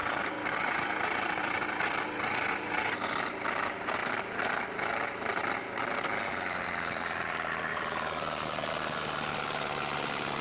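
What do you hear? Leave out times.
Ace tractor's diesel engine working hard, pulling two disc harrows through the soil.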